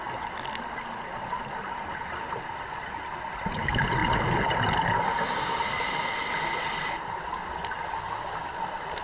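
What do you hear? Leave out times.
Scuba diver breathing through a regulator, heard underwater.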